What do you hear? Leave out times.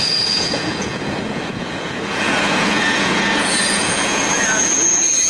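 Passenger train's wheels squealing on the rails as it rolls slowly into a station platform, heard from an open carriage window over the rolling rumble.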